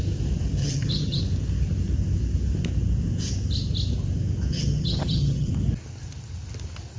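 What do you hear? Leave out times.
Birds chirping in short pairs over a low rumble.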